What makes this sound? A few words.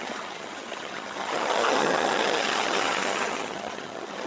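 waves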